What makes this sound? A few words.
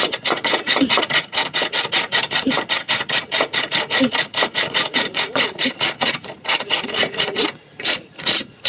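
ratchet wrench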